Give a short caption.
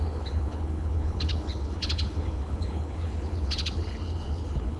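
Western bluebird giving short, sharp calls again and again at uneven intervals.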